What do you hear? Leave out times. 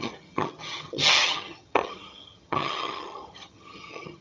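A man's sharp, forceful breaths and exhalations in irregular bursts during kicking practice, with short scuffs and thuds from his feet and kicks.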